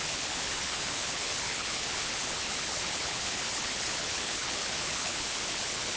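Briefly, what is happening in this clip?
Steady white noise: an even, unbroken hiss, strongest in the treble, played as a sleep aid for a newborn.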